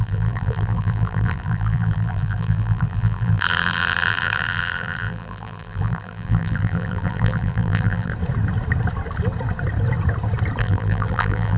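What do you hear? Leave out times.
A scuba diver breathing through a regulator, heard through an underwater camera housing.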